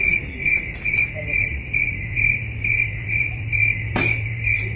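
A cricket chirping in an even rhythm, a little more than two chirps a second, over a low steady hum that stops near the end. Two sharp clicks come close together near the end.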